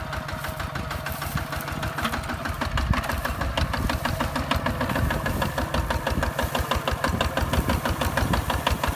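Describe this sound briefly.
Single-cylinder diesel engine of a Hinota HG Gold 155 DI walking tractor running under load while it pulls a plough through dry soil, with a steady, even beat.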